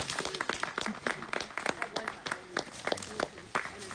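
A small group of people applauding: scattered, irregular hand claps several times a second.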